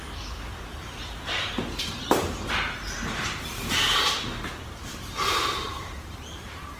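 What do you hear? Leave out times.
A man breathing hard through a 20-rep set of barbell back squats.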